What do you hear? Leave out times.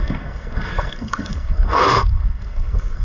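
Water sloshing and lapping as a large northern pike is released by hand beside a kayak.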